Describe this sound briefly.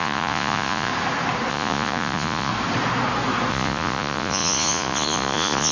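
Steady roar of urban road traffic.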